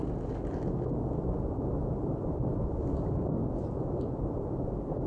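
Sakurajima volcano's explosive eruption rumbling: a continuous low, rough rumble as the ash column rolls up. A few sharper cracks break through it, the loudest about three seconds in.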